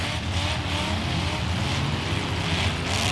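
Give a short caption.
Several demolition derby cars' engines revving hard at once, their pitches rising and falling over one another, with scattered bangs from hits. The mix of engines changes abruptly a few times.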